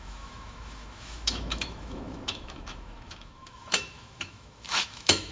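Torque wrench on the wheel's lug nuts, tightening them to 103 foot-pounds: scattered sharp metallic clicks, several close together near the end.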